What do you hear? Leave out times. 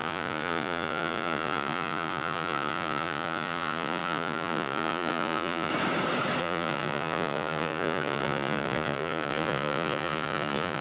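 Freight wagons of a long mixed goods train rolling past close by: a steady, loud rumble and clatter of steel wheels on the rails with a high ringing tone from the wheels over it.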